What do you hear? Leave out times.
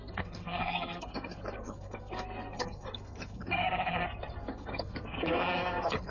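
A flock of sheep bleating.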